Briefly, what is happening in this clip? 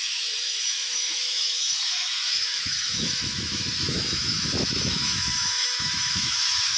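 Electric stone-working power tools running steadily: a constant high hiss over a steady hum.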